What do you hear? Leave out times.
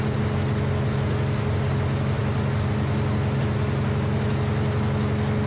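Antique Frick sawmill running: its drive engine runs at a steady speed while the circular saw blade and flat drive belts spin, a loud, even mechanical hum with a few held tones.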